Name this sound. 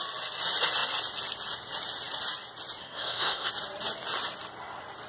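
plastic bag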